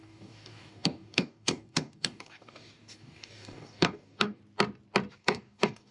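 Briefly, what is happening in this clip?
Hammer blows, metal on metal, on an old bolt in a rusty steel knee bracket. A few scattered strikes come first.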